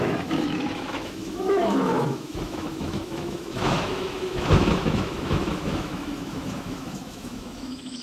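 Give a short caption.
Storm effects.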